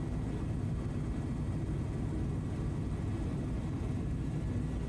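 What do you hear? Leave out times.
Steady cabin noise of a tour helicopter in flight: a loud, even low drone from the rotor and engine, with a thin steady whine above it.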